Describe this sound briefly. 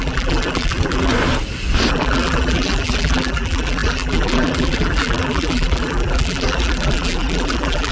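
Wind rushing over the microphone and tyres rolling over packed dirt as a Yeti mountain bike descends a singletrack at speed, a steady rushing noise broken by a few short knocks as the bike goes over bumps.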